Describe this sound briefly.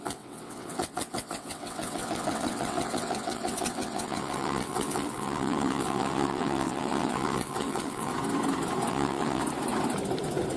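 Small engine of a child-sized mini tractor running as it drives.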